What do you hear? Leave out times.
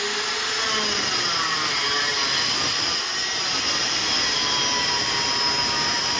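Handheld electric circular saw cutting through a plywood sheet.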